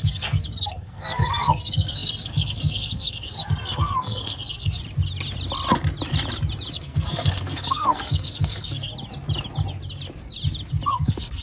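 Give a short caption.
A brood of newly hatched chicks peeping continuously in a dense high chorus.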